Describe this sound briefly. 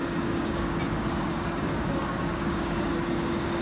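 EPDM rubber insulation-pipe extrusion and vulcanization line running: a steady machine drone with a held mid-pitched hum over it.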